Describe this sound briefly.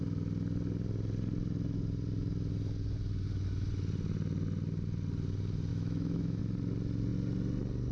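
Royal Enfield Interceptor 650's parallel-twin engine running steadily under way, heard from the rider's seat.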